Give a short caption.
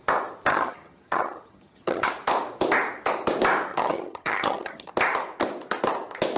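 A slow clap building into applause.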